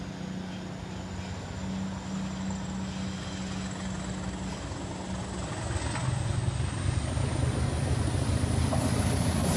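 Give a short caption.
Class 20 diesel locomotive 20305.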